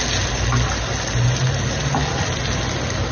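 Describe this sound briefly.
Egyptian falafel (ta'miya) balls deep-frying in hot oil in a frying pan, with a steady sizzling hiss.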